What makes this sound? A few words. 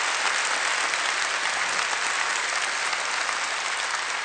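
applause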